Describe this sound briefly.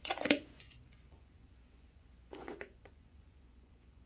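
Hands handling slime containers and toppings: scattered taps, knocks and clicks of plastic and tin tubs.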